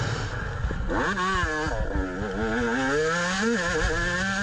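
Gas Gas MC 125 two-stroke motocross bike being ridden hard. Its engine note rises about a second in, dips, climbs again through the revs, then holds steady near the end, over the rush of wind on the onboard microphone.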